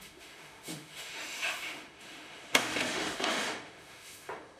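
A flat MDF board being set down and slid across an aluminium CNC router frame: scraping and sliding with a single sharp knock a little past halfway.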